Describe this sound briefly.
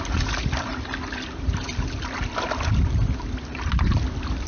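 Shallow seawater sloshing and splashing around shoreline rocks as a person wades and gropes through it by hand, with scattered splashes and irregular low rumbles.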